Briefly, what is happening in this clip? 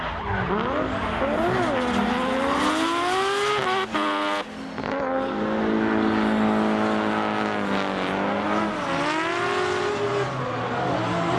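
Turbocharged drift cars' engines revving hard, rising and falling as the drivers work the throttle, more than one car at once, over the screech of tyres spinning sideways.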